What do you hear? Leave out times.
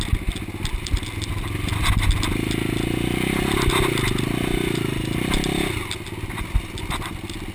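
Dirt bike engine running under way.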